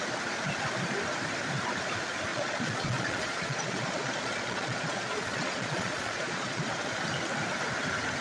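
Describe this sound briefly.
Steady rush of a small stream running over rocks.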